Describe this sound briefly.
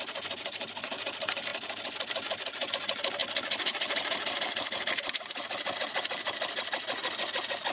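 Hand saw cutting across an ironbark log, bark and wood.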